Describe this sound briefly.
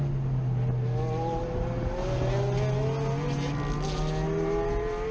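A 2.5-litre four-cylinder engine in an NC Mazda Miata at race pace, heard from inside the stripped cabin. The revs climb and fall again and again through gear changes and braking, with a sharp drop at each shift.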